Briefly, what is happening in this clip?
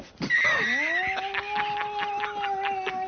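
Kitten making a long, steady, low moaning cry.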